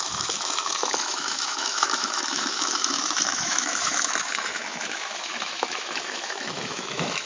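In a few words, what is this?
water pipe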